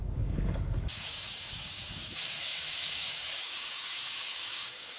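Air hissing steadily out of a 4x4's tyre valve as the tyre is let down. It starts suddenly about a second in, after a brief low rumble inside the vehicle's cab, and shifts in tone a few times.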